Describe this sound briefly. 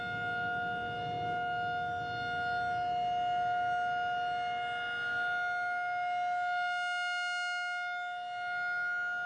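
Federal Signal 2001-SRN rotating electromechanical warning siren sounding its steady alert tone, one held pitch that swells and fades as the horn turns toward and away from the listener. The siren has developed a wobble as it turns.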